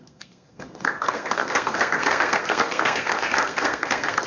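Audience applauding, starting about a second in and carrying on steadily.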